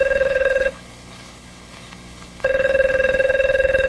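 Telephone ringing twice with a fluttering, trilling tone. The first ring stops just under a second in, and the next starts about two and a half seconds in.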